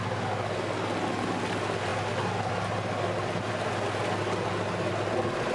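A boat engine running at a steady low drone over a haze of wind and water noise; the hum drops out near the end.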